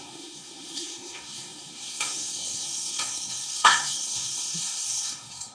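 Kitchen tap running into the sink, turned up about two seconds in and shut off near the end, with a few knocks, one sharp and loud about halfway through.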